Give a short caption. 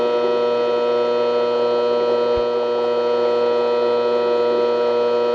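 A 7x12 Vevor mini lathe running steadily at speed, its motor and spindle drive giving a constant, even whine that does not change.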